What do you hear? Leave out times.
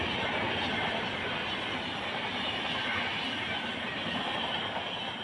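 LHB passenger coaches of an express train running past at speed: a loud, steady rush of wheels on rail with clatter from the bogies.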